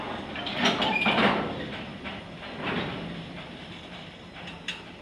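Oil tank wagons of a freight train rolling slowly over the rails, wheels clanking and rattling, with a louder stretch and a brief high squeal about a second in.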